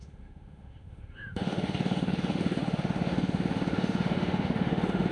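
A small engine starts up abruptly a little under one and a half seconds in and runs steadily with a fast, even pulse. Faint bird chirps come before it.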